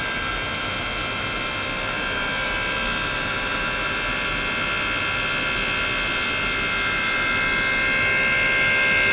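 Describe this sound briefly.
Flow-through ultrasonic system running: the ultrasonic transducer drives the water-filled bottle and tank while water circulates through the tubing.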